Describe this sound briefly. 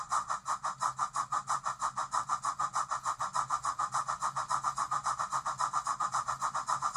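O gauge Peckett model steam locomotive chuffing in a steady rhythm, with smoke puffing from its chimney.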